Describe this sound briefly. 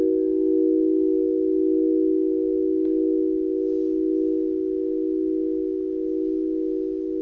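Several crystal singing bowls ringing together in long, overlapping sustained notes.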